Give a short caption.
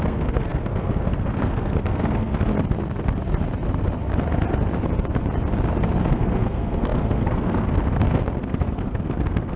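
Caterham Seven race car driven hard on track, heard from its open cockpit: the engine running under load, with heavy wind buffeting on the microphone throughout.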